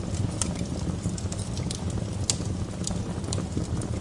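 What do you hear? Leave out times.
Wood log fire in an open fireplace crackling: irregular sharp snaps and pops, a few louder than the rest, over a low steady rumble.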